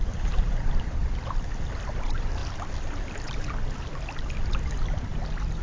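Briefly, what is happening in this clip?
Small lake waves lapping onto a pebble shore, water washing and trickling among the stones over a steady low rumble.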